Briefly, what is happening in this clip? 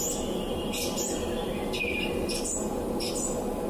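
Songbirds chirping: a run of short, high chirps and quick falling whistles, coming in little clusters, over a steady low hum.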